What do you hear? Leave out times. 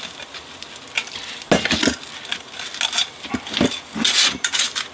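Metal clicks and clatter from a hand rivet tool and a stainless steel pipe being handled on a workbench.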